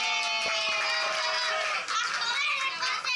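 Family cheering after the birthday candle is blown out: a long, held, high-pitched shout from several voices lasting about two seconds, followed by excited shorter calls and chatter that includes a child's voice.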